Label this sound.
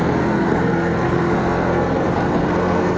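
motorcycle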